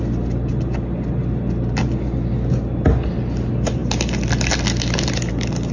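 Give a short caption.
A foil Pokémon Obsidian Flames booster pack being torn open and crinkled.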